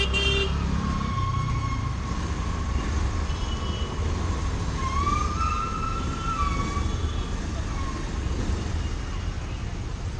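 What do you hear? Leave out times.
Congested city traffic heard from a motorcycle: a steady low rumble of engines.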